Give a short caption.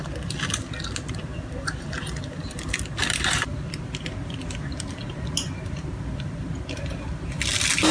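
Light, scattered clicks and taps.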